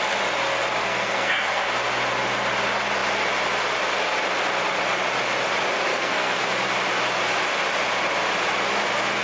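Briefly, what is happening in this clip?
Case 1845C skid steer's diesel engine running steadily as the machine drives and turns.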